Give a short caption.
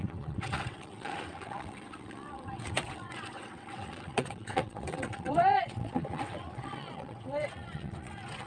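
Wind buffeting the microphone and water slapping against the hull of a small wooden outrigger fishing boat at sea, in uneven gusts.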